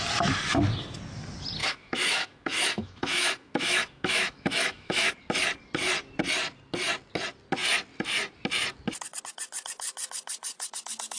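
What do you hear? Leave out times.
Plywood chair seat being sanded by hand with a sanding block.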